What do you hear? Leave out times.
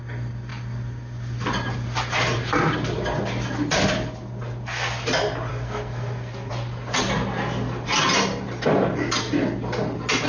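Metal clinking, clattering and scraping from hands working the handle and controls of a 1968 Toro Snow Hound 20 snowblower, its engine not running, over a steady low hum.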